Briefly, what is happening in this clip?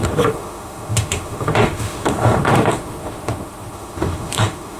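Small plastic Lego pieces clicking and snapping together as they are handled and pressed into place: irregular sharp clicks, now in quick clusters, now singly.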